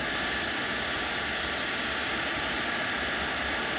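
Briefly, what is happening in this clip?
Four Pratt & Whitney JT9D turbofans of a Boeing 747SP running at taxi power.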